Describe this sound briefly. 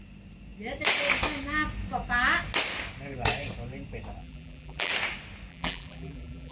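Handheld multi-shot firework on a stick, a Roman candle-style tube, firing shot after shot.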